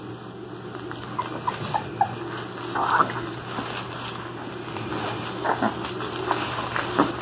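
Three-week-old Cane Corso puppies nursing: a few tiny squeaks about a second in and a slightly longer one about two and a half seconds in, over soft suckling and rustling of wood shavings.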